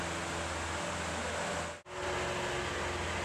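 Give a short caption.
Lamborghini Aventador LP700-4's V12 engine idling steadily, with no revving.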